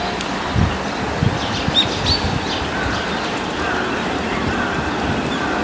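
Small birds chirping in short calls, over a quiet outdoor background with a faint tone repeating about twice a second.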